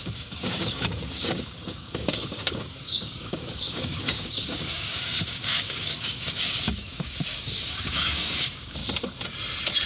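Irregular clicks, taps and rustling from hands working on plastic dash trim and wiring in a truck cab.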